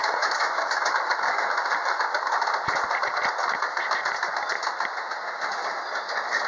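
G-scale model train's wheels rolling and clicking rapidly over the track joints, a dense clatter over a steady rushing, thinning out toward the end as the train moves away.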